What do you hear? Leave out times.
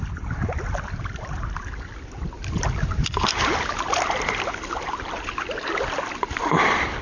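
Wind rumbling on the microphone over choppy lake water, with small waves lapping.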